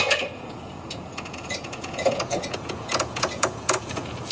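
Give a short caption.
Aluminium extension ladder clanking as someone climbs it.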